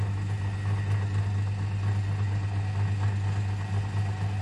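A steady low hum that does not change.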